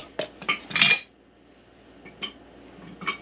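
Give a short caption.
Irregular sharp metallic clinks and clanks as threaded black steel pipe and fittings are handled and knocked together.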